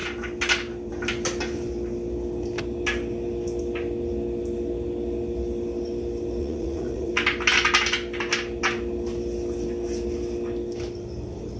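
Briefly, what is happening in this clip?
Seasoned butternut squash seeds scooped by hand from a glass bowl and dropped onto a metal baking tray, clicking as they land in scattered clusters.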